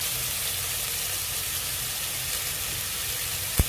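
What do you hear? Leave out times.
Kefta patties of spiced minced meat sizzling in hot oil in a frying pan, a steady hiss, as more raw patties are laid into the pan.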